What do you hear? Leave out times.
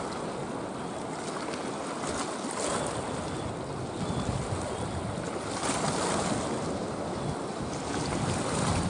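Small waves washing and lapping along a rocky shore, with wind on the microphone; the wash swells louder a few times.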